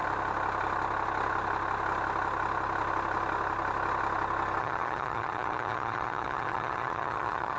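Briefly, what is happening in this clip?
Cummins 8.3 straight-six diesel idling, loud, with its engine-driven air compressor building pressure for the air brakes and air suspension.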